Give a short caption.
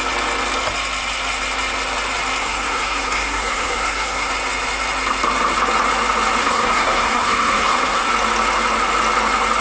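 AMA 714B mini lathe running with a solid titanium bar spinning in the chuck.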